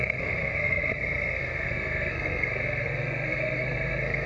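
Suzuki SV650's V-twin engine running at a steady speed while the motorcycle is ridden, heard from a handlebar-mounted camera; it starts abruptly just after the beginning and holds an even pitch.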